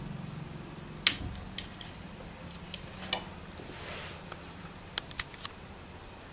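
A cat pawing and scrabbling at a plastic door stopper under a door: a scattered series of sharp clicks and knocks, the loudest about a second in, with a brief soft rustle near the middle.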